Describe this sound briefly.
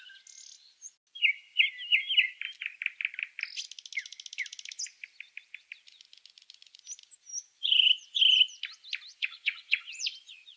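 A songbird singing.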